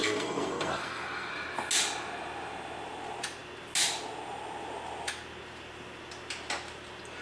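Scattered sharp clicks and knocks of things being handled on a kitchen counter, two louder ones about one and a half and three and a half seconds in, over a steady low hum.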